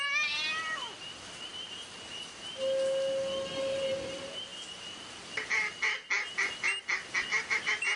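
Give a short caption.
A run of different animal calls, one after another with short breaks.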